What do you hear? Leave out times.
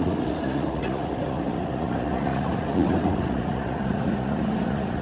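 MTR Kwun Tong Line M-Train heard from inside the car while it runs into a station.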